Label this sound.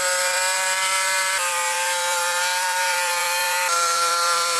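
jigsaw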